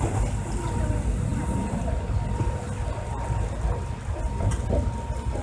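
Outdoor poolside ambience: a steady low rumble with faint distant voices and a thin, steady high-pitched hum.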